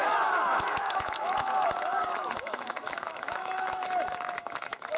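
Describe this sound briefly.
Small crowd of spectators and players cheering and shouting for a goal, with clapping.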